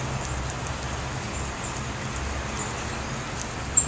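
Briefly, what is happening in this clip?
Short, high chirps from small finches (American goldfinches and pine siskins) at a thistle feeder, scattered through.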